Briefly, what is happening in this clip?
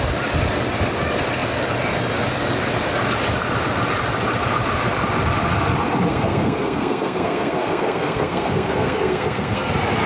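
Ex-Tokyo Metro 6000-series KRL electric commuter train passing close by, its wheels clattering over the rail joints.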